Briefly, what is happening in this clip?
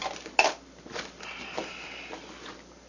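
Small gear items being handled and set down: a few light clicks and knocks.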